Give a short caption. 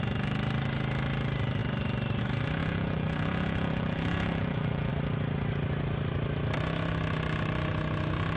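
ATV engines running in deep mud.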